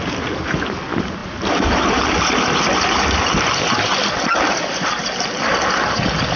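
Water splashing and gurgling close by, with a few light knocks of handling.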